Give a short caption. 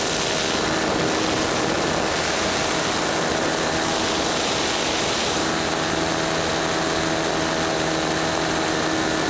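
Single-cylinder 1.20-size nitro glow engine of an RC sport plane running at high throttle, heard close up from behind the engine. Its note is loud and steady, with small shifts in pitch as the plane manoeuvres.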